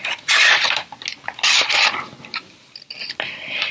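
Paper rustling as a page of a large picture book is turned, in a few short crinkly bursts.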